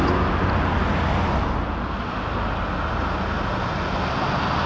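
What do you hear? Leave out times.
Loaded diesel logging trucks passing close by one after another on a paved road, engines running with a low drone over tyre and road noise. The sound swells and fades several times as each truck goes by, with cars passing in between.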